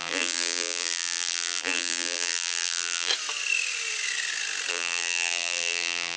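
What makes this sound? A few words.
miter saw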